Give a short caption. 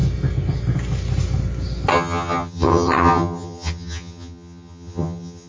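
Stainless steel lid of a Tatung electric cooker clattering as it is lifted off, over a low steady hum.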